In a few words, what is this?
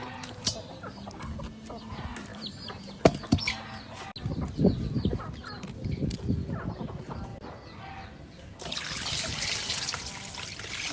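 pouring water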